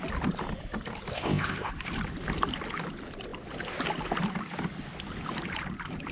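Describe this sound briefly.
Kayak paddling: the paddle blades dipping and pulling through lake water, with irregular splashes and drips, over a low rumble of wind on the microphone.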